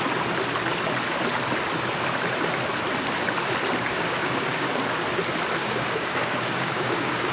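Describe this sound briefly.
Shallow rocky forest stream running over stones in small cascades: a steady rush of water, with a thin, steady high-pitched whine above it.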